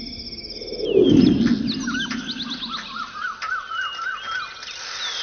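A deep falling whoosh about a second in gives way to rural outdoor ambience. Birds chirp, one repeating a short rising-and-falling call about three times a second, and a high steady insect hiss comes in near the end.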